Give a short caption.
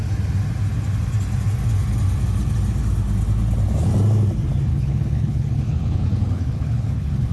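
Engines of modified street cars rumbling as they drive slowly past one after another.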